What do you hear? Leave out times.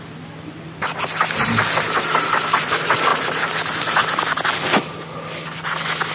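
Felt-tip marker scribbling rapidly back and forth on paper to colour in an area, in runs of quick strokes with brief pauses. A faint steady hum sits underneath.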